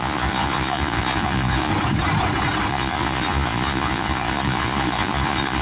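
Diesel truck engine running steadily, driving the truck-mounted hydraulic crane as its boom lifts a load on straps.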